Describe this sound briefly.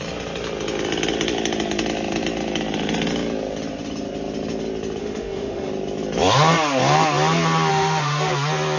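Two-stroke petrol chainsaw cutting into a jackfruit trunk.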